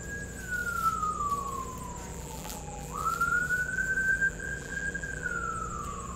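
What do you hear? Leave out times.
Emergency vehicle siren wailing.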